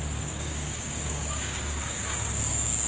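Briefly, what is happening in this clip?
Steady high-pitched chorus of insects trilling in the vegetation around rice paddies.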